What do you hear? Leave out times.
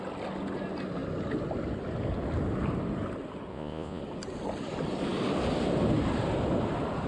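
Small waves sloshing and breaking in shallow surf, with wind buffeting the microphone.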